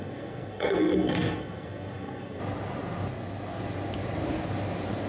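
Covered aluminium pan of grated pumpkin simmering on a gas stove, giving a steady low hiss. A short clatter, typical of the glass lid being set on the pan, comes about half a second in and rings off over half a second, and a brief knock follows near the end.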